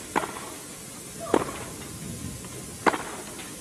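Tennis ball struck by rackets in a baseline rally: three sharp hits, about one and a half seconds apart.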